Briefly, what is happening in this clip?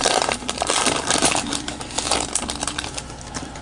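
A 2021 Bowman baseball card pack's foil-and-paper wrapper being torn open and crinkled by hand.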